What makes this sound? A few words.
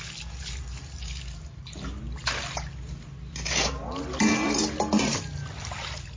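water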